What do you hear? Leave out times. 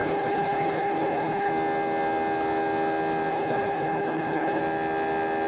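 Jet airliner engines running steadily, heard from inside the cabin: a loud, even whine of several held tones over a rushing hiss.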